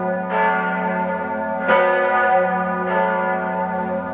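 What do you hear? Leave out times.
Eight church bells tuned F♯, A, C♯, E, F♯, G♯, A, B, from the deepest up, ringing together in a full peal.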